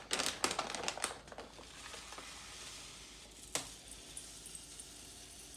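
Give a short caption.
A plastic pouch of flaxseed handled and crinkling loudly.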